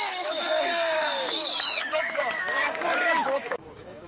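Spectators shouting and cheering at a rugby try being scored, several voices at once, with one long high-pitched cry held for about two seconds. The noise cuts off abruptly just before the end.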